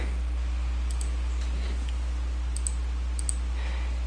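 A few faint computer mouse clicks over a steady low electrical hum, as Excel's Goal Seek dialog is opened.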